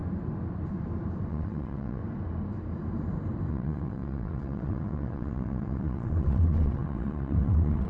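Steady road and engine noise inside a moving vehicle, cutting in abruptly just after the start, with a couple of brief louder low swells near the end.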